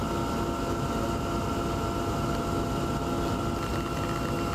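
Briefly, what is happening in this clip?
Steady aircraft engine drone heard inside the cabin: a constant low rumble with several steady whining tones, unchanging throughout.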